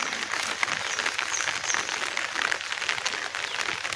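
Outdoor ambience: a steady hiss with scattered light ticks and a few short, high chirps.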